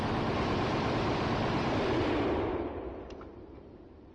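AK-47 rifle firing a long fully automatic burst, loud enough to overload the recording. The burst stops a little under three seconds in, and the report dies away over about a second.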